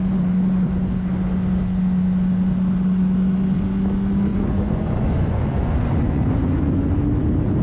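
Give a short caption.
Sport motorcycle engine under way, mixed with wind rushing over the microphone.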